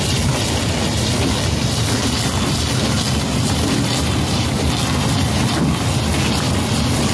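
Steady rushing hiss of water spraying from a hose onto a rooftop packaged air-conditioning unit, mixed with wind buffeting the microphone. A brief knock about five and a half seconds in.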